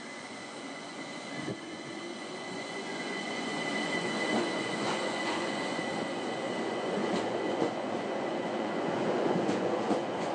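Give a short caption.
ÖBB Talent electric multiple unit running past close by.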